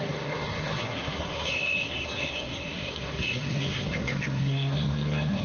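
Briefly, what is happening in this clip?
A group of motorcycles and cars driving past on the street, engines running steadily with some riders revving up, the pitch rising several times.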